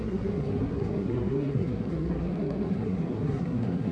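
Steady engine and airflow noise inside the cabin of an Airbus A319 in flight, with a constant droning hum running through it.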